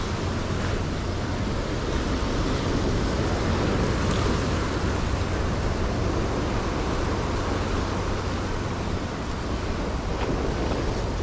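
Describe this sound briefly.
Sea surf washing against shore rocks in a steady rush, with wind buffeting the microphone as a low rumble.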